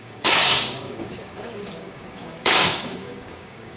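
Two 10 m air pistol shots about two seconds apart, each a sharp crack with a short ring-out in the range hall.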